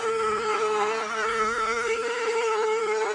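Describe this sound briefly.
Shop-vac motor running with suction through its hose, a steady whine that wavers slightly in pitch now and then.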